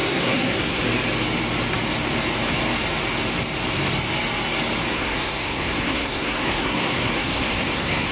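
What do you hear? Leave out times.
Coil nail welding machine running steadily, with an even whirring hiss and a low electrical hum as nails feed through the wheel and are welded onto their wire collation strips.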